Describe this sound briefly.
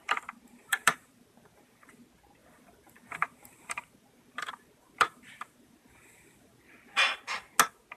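Scattered, irregular soft clicks and ticks from a sewing machine's rotary hook and bobbin mechanism being worked slowly, with no motor running. The clicks come singly and in short clusters.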